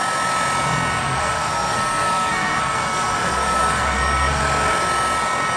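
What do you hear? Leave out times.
Hot-air heat gun running steadily while it heats a smartphone's display: a whining fan motor over a rush of air.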